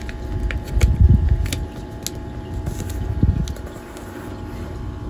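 A square of origami paper being folded and its crease pressed flat by fingers on a wooden tabletop: light paper crinkles and ticks with a few soft knocks, dying down after about three and a half seconds.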